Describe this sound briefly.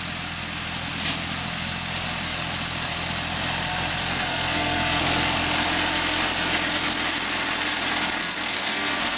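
Yanmar F16 compact tractor's diesel engine running steadily while it mows tall grass with a rear-mounted 115 cm mower.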